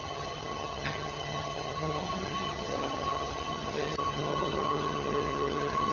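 Steady workshop machinery: a low rumble with a held high whine, and a sharp metallic click about a second in.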